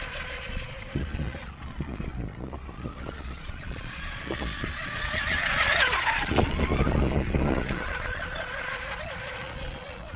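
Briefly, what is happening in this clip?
RC speedboat's brushless electric motor and propeller running flat out, a high whine that rises and falls in pitch as the boat makes repeated passes, with spray hiss.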